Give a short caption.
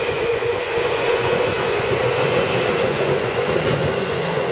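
Seibu Kokubunji Line electric commuter train rolling across a steel girder bridge.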